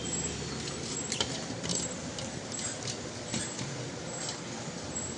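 A handful of light, irregular clicks of a woodpecker's bill tapping the window glass at its own reflection, over a steady low background rumble.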